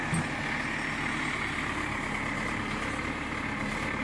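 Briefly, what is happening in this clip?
JCB 3DX backhoe loader's diesel engine running under load as the backhoe arm and bucket are worked, on trial after a repair.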